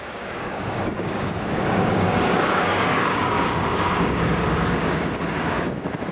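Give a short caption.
Heavy vehicle going by.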